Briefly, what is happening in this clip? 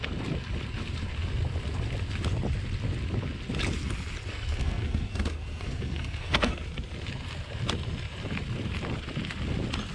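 Mountain bike rolling over a dirt singletrack: steady tyre rumble and rattling of the bike, with wind on the microphone.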